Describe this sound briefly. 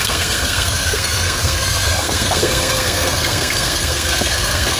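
Koi pond water trickling steadily.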